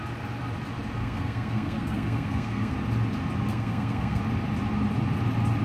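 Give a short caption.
CSX freight train approaching, its low rumble growing steadily louder.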